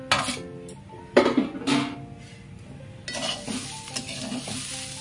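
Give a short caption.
Fried potato pieces tipped from a metal bowl into a wok of frying rice, with a few sharp knocks of the bowl and spatula against the pan.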